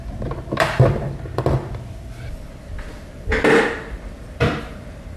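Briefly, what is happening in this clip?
Plastic lip gloss tubes clicking and knocking as they are set into a clear plastic organizer tray in a drawer: a run of short, light knocks.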